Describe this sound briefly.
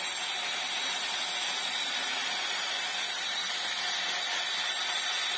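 Handheld electric tile cutter running at full speed, its blade cutting through a glazed ceramic tile strip.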